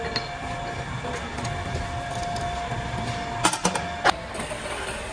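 Steady workshop machinery hum, with several sharp metal clanks close together a little under four seconds in as a steel workpiece is handled in a stopped metal lathe's three-jaw chuck.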